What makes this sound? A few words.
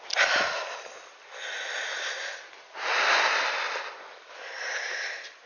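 breathing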